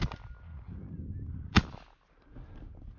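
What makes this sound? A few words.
shotgun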